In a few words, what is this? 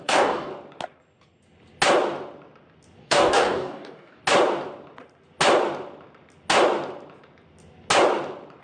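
pistol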